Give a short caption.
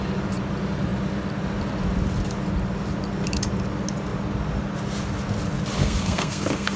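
Metal motor faders for a Yamaha DM1000 mixer clicking and rattling as they are handled and set down on a workbench.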